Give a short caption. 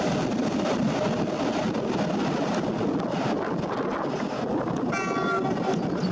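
Boeing 747-8F freighter's four GEnx-2B turbofan engines, very loud as the jet passes low and lands: a steady, dense jet rush.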